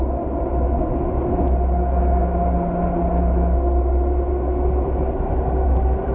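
Wind buffeting the microphone of a camera riding on a moving bicycle, a steady low rumble, with road noise and a steady hum from the bike's tyres rolling on the asphalt cycle path.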